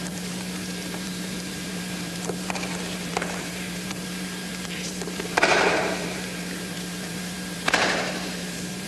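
Aikido breakfalls: two loud slaps of a body landing on a gym wrestling mat, about two seconds apart in the second half, each echoing around a large hall, with a few fainter knocks of feet and bodies earlier and a steady electrical hum underneath.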